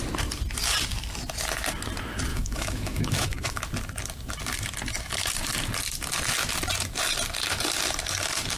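Foil trading-card pack wrapper crinkling and tearing as it is opened by gloved hands, faint and irregular, with denser, louder crinkling in the second half.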